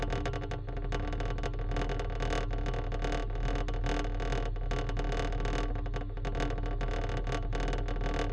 Kaunas bus station, Vytauto pr., Kaunas, Lithuania - Vibrating plate of air circulation unit
Dual contact microphone recording of a vibrating plate of an air circulation unit near a revolving exit door of a bus station.
19 July 2019, 10:00